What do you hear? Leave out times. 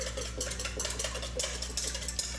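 A wire whisk lightly beating eggs in a stainless steel bowl to break them up: a quick, continuous run of metal clinks and scrapes against the bowl. A steady low hum runs underneath.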